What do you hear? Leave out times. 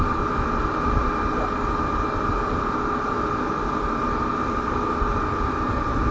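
Steady background noise from an outdoor nest-camera microphone.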